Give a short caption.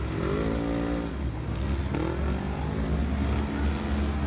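Several UTV racing engines running hard together on a dirt flat track, their pitch rising and falling as they rev, over a steady low rumble.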